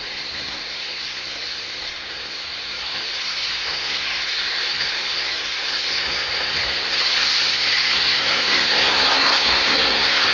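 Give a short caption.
Model train running on the layout track, giving a steady rolling hiss of small wheels on rail joints and its motor.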